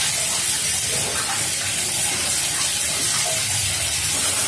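Steady hiss of running water in a small tiled room, with a brief louder rush near the end.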